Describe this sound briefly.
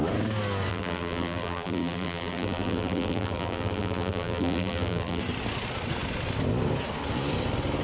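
Several off-road dirt bike engines revving up and down unevenly as riders pick their way up a steep rock climb, with spectators' voices mixed in.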